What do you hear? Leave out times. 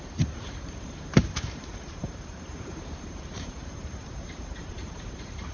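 A bamboo stick jabbed into dry dirt to dig a hole.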